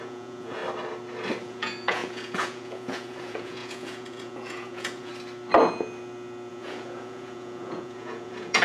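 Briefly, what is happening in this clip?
Scattered metal clinks and knocks of hand tools and suspension parts as the front control arm and axle are worked into place by hand.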